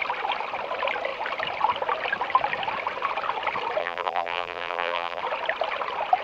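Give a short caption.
Shallow stream flowing over rocks, a steady gentle rush of water with many small trickling splashes.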